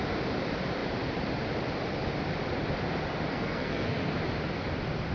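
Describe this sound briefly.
Ocean surf breaking and washing up onto a sandy beach, with wind.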